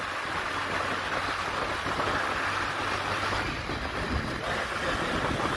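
Steady wind rushing over the microphone while travelling along a road, with a low vehicle rumble underneath and a faint steady hum that fades about halfway through.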